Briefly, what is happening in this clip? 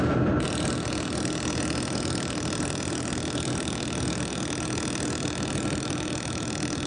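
TIPTOP 200 W handheld laser welder running while welding 2 mm stainless steel.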